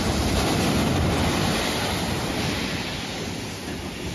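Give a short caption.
Ocean surf surging between large rocks and washing up onto a pebble beach, as foaming water.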